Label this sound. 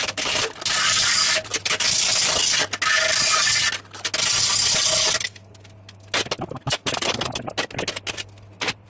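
sanding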